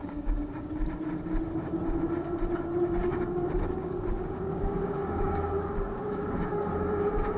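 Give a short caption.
Moscow Metro train's electric traction motors whining, the pitch rising slowly and steadily as the train accelerates, over a low, regular knocking.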